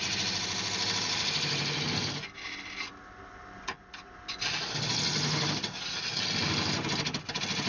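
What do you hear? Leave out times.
Parting tool cutting a groove into a spinning wooden blank on a wood lathe to part off a box lid: a steady rasping scrape of tool on wood that drops away briefly several times and picks up again.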